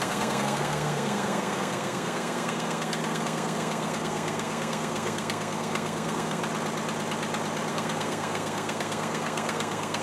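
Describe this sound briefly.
1960 Edsel Ranger's engine.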